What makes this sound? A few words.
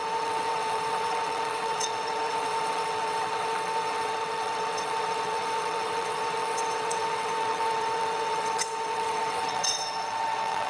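machine tool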